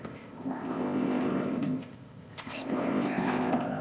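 Sliding chalkboard panels being moved in their frame: two rolling scrapes, each about a second and a half long, with a short gap between them.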